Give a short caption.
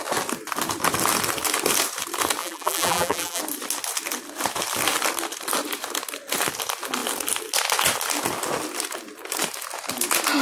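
A plastic mailer bag crinkling and crackling continuously as it is handled and pulled open by hand.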